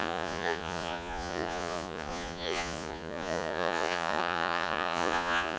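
Studio audience laughing and chuckling, picking up again about four seconds in.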